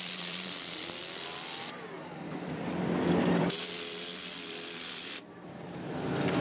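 Cordless impact wrench driving the threaded rod of a coil spring compressor on a car's front strut. It runs in two bursts of about two seconds each, and each burst cuts off abruptly.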